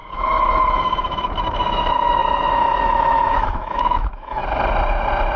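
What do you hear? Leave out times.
Electric motor and gear whine of a Vaterra Glamis Uno RC buggy at speed, over the rumble of its tyres on asphalt.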